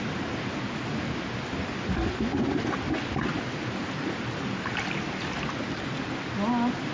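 Water running and trickling steadily, with a few short knocks and splashes about two to three and a half seconds in.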